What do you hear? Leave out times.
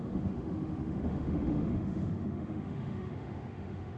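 2009 NABI 416.15 transit bus with a Caterpillar C13 ACERT diesel and ZF Ecomat 6-speed automatic pulling away.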